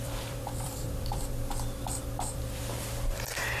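Dry-erase marker writing on a whiteboard: a few short, faint strokes over a steady low room hum.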